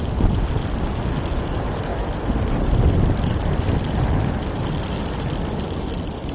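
Wind buffeting the microphone of a camera riding on a high-altitude balloon payload in flight: a steady low rushing noise that swells a little about two and a half seconds in.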